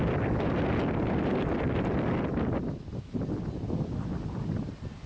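Wind buffeting the microphone over the steady rumble of a freight train's cars rolling past a grade crossing. The noise eases a little about two and a half seconds in.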